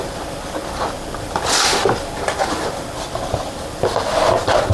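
Thin white cardboard box being handled and its lid opened: light scrapes and taps, a short rustle about two seconds in, and a cluster of small knocks near the end.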